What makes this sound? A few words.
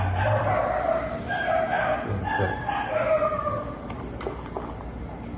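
dog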